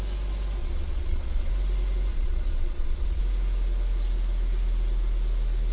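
A car engine idling, a steady low hum that does not change.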